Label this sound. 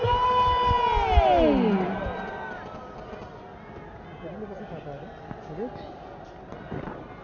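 voice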